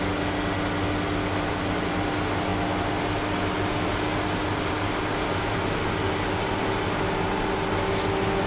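Steady engine drone and road noise of a moving bus, an even rumble with a constant low hum.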